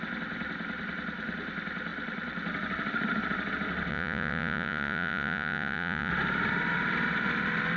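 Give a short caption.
BMW R1150GS boxer-twin engine while riding.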